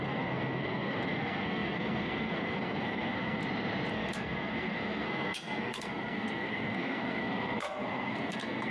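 Several sharp metallic clacks of a GAU-21 .50-caliber machine gun's parts being worked by hand, the loudest about five and a half and seven and a half seconds in. They sit over a steady loud mechanical hum with a thin high whine.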